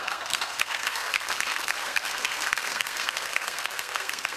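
Live audience applauding a stand-up comedian's punchline: many hands clapping together in a dense, even patter.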